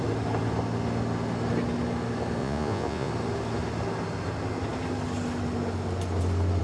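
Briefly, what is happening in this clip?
Kawasaki Mule Pro-FXT side-by-side's three-cylinder engine running steadily at low trail speed, with tyres rolling over gravel, heard from inside the cab.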